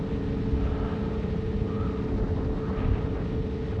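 A 7-inch FPV quadcopter's motors and propellers give a steady hum at cruise, with wind rumbling on the microphone underneath.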